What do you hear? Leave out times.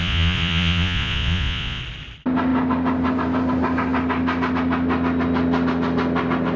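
Narrow-gauge coal-fired steam train running: a steady rush of moving-train noise that grows slowly louder.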